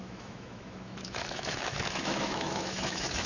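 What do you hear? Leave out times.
A steady low hum.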